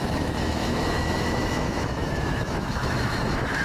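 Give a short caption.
Go-kart engine running hard, heard from on board the kart.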